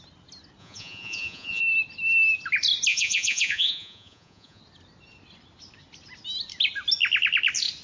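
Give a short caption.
Common nightingale singing.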